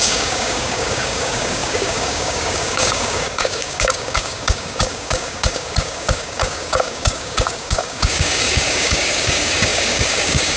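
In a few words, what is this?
knocking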